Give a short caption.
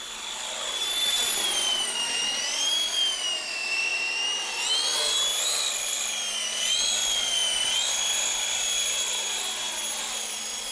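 Hunting Sky electric RC helicopter in flight: a steady high motor-and-rotor whine.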